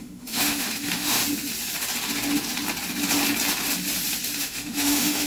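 Sugar being poured from its packet into a bowl, the packet rustling, with a dove cooing repeatedly in the background.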